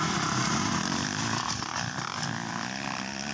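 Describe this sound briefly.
Motocross dirt bikes running and revving in a race, with engine pitch rising and falling.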